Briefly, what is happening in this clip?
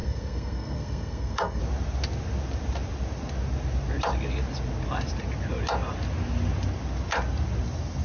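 Several sharp metallic clicks of hand tools on the heater hose and its fittings under a school bus, over a steady low rumble.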